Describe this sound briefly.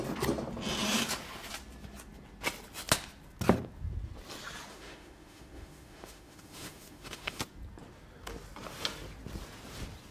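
Barbershop handling sounds.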